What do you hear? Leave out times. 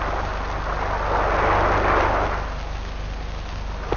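Surf washing onto a beach, the wash swelling and fading in slow waves over a steady low hum from an old film soundtrack.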